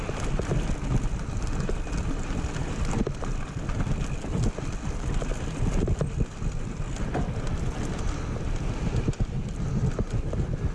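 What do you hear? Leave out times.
Wind buffeting the microphone of a handlebar-mounted action camera while a mountain bike rolls over loose gravel and dirt: a steady rushing noise with a few sharp clicks and rattles from the bike.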